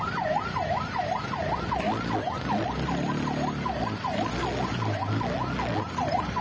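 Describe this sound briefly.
Ambulance siren in a fast yelp.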